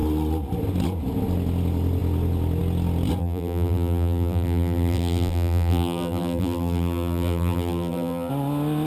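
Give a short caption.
Yamaha motorcycle engine heard from onboard, its pitch falling and rising with the throttle and gear changes.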